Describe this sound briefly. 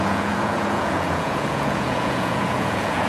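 Camouflaged Renault crossover test prototypes driving past, engine and tyre noise with a steady rush of road noise.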